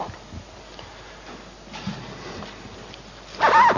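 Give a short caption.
Handheld microphone being picked up from a table.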